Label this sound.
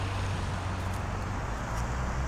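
engine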